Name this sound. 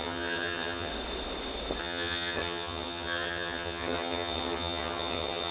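breathing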